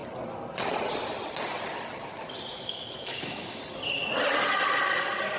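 Badminton rally: a racket strikes the shuttlecock with two sharp smacks about a second apart, then court shoes squeak on the hall floor in several short high squeals. A louder, drawn-out squeal comes a little past halfway.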